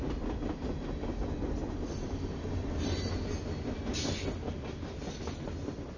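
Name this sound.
freight train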